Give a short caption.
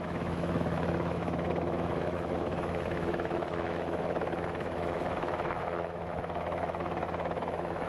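NH90 helicopter hovering: a steady drone of rotor and turbine noise with a thin high-pitched whine over it, swelling slightly now and then.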